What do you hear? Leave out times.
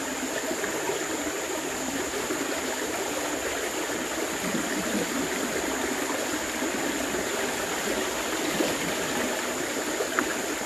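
Steady rush of flowing water.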